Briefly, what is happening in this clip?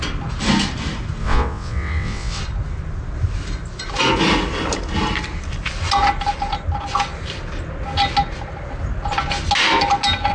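Light metal clinks and taps of a hand tool against a furnace blower wheel and its sheet-metal housing as the wheel is secured on its motor shaft, several ringing briefly. The clinks are scattered.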